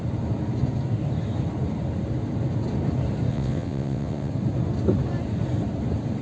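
Steady engine and road rumble heard inside a moving coach bus cabin, with two sharp clicks, one just after the start and one near the end.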